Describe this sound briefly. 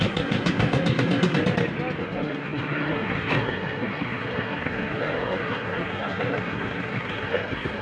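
Several tractor engines running as a line of tractors pulls away.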